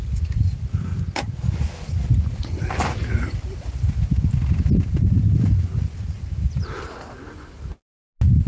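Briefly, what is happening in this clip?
Outdoor ambience.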